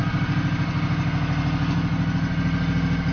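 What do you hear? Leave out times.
Honda 16.5 hp twin-cylinder lawn tractor engine running steadily on choke, just after starting. It won't start without choke.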